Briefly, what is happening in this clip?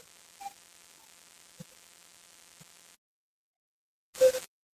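Steady hum and hiss of a recording's background, with a few short, scattered blips.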